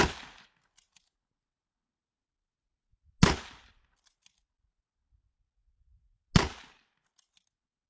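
Three rifle shots from a Finnish Mosin m/28-30 bolt-action rifle, about three seconds apart, each ringing out briefly. A couple of faint clicks follow each shot.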